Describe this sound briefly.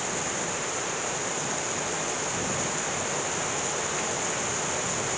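Heavy rain pouring down steadily, an even dense hiss.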